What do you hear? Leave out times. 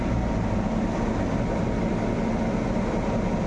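Diesel engine of a Sany concrete pump running steadily.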